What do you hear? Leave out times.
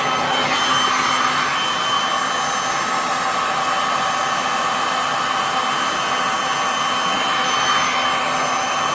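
Electric heat gun blowing steadily, its fan giving a steady whine.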